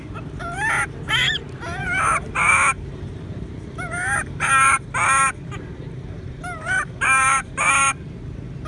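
Baby long-tailed macaque crying: loud, wavering wails, repeated in runs of two or three calls about half a second apart with short pauses between.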